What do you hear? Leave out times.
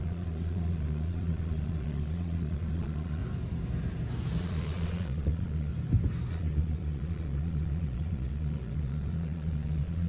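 Steady low rumble.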